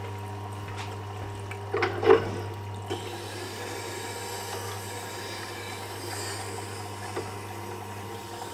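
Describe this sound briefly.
Tormek T8 wet grinder running with a steady low motor hum, a turning gouge in its jig ground against the water-wetted DE-250 diamond wheel with a wet, scraping hiss.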